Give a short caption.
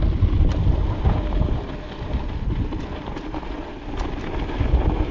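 Mountain bike rolling fast down a dirt trail, heard from a chest-mounted camera: wind buffets the microphone in surges that swell and fade with speed, over a steady tyre hum and frequent short rattles and clicks from the bike.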